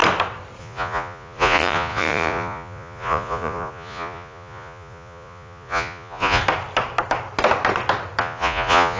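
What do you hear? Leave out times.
Air hockey puck clacking sharply off mallets and the table's rails in three quick rallies with short lulls between, over the steady low hum of the table's air blower.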